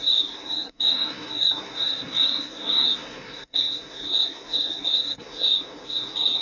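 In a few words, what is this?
cricket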